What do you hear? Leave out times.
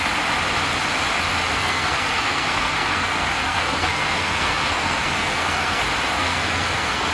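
Diesel engines of bulldozers and dump trucks running under load.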